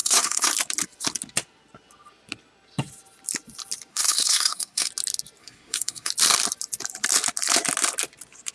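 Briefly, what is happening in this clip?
Foil wrapper of a 2012 Panini Prizm Baseball card pack being crinkled and torn open by hand, in several bursts of crackling with short pauses between.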